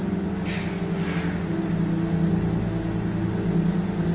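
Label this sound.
hum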